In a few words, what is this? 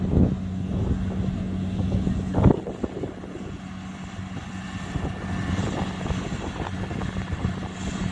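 combine harvester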